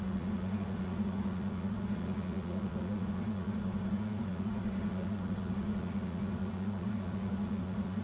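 Steady low electrical hum over a faint background hiss, unchanging throughout.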